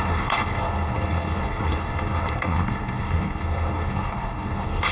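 Tube wind chime knocking a few times: short sharp clicks, the clearest about half a second and two and a half seconds in, over a steady low hum.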